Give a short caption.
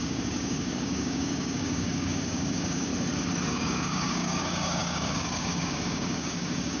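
Road traffic over a steady low hum.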